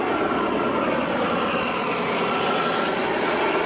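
A small engine running steadily, a continuous mechanical drone.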